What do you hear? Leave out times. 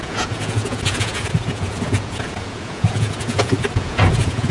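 Paintbrush strokes on wood: the bristles scratch and rub across a dresser panel as paint is brushed on, in a quick, uneven run of strokes.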